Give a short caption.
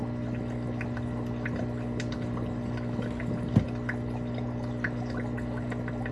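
Aquarium filter running with a faint water trickle and scattered small drips and ticks over a steady low hum.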